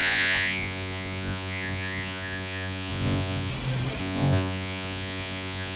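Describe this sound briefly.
A flying insect buzzing close by.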